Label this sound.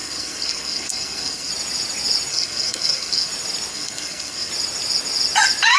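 junglefowl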